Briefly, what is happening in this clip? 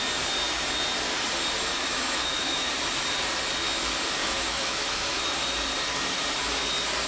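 Bulldog Micro crossover floor scrubber running.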